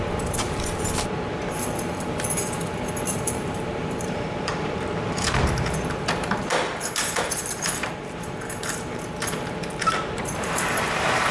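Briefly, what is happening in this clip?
A bunch of keys jangling and clicking against a door lock, with irregular metal clicks and jingles, as a key is fumbled into a wooden door's lock. A faint steady hum runs underneath.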